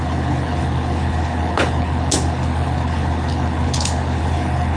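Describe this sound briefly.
Mahjong tiles clacking as players draw and discard them: sharp single clicks at irregular intervals, a couple of dozen in all, over a steady low hum.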